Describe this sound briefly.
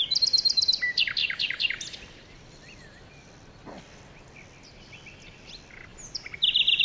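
Small songbirds singing.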